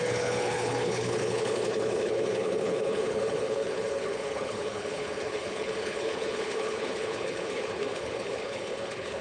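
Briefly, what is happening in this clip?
Three-rail model trains running on the layout's track.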